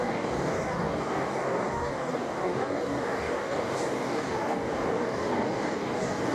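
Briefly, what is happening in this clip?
Southeastern electric multiple-unit trains running close by along the platform: a steady, loud rumble of wheels on rail, with scattered clicks and a faint high whine.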